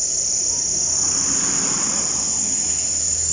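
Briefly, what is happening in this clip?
A steady, high-pitched insect chorus, with faint voices talking now and then in the background.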